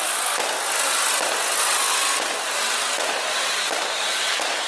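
Fireworks going off in a steady series of sharp bangs, about one a second, over the murmur of a crowd.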